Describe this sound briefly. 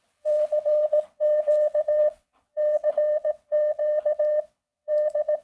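Morse code sidetone from an Elecraft KX2 transceiver's memory keyer.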